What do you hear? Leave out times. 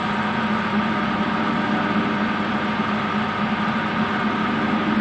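Metal lathe running with a steady machine hum while the tool takes a light cut of about three thousandths of an inch in a piston's top ring groove.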